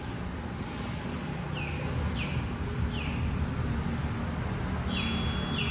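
A bird chirping: short falling chirps, three together about one and a half seconds in and three more near the end, over a low, steady rumble.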